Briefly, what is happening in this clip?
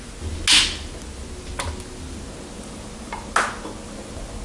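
Sharp taps of a small kitchen knife on a miniature wooden cutting board.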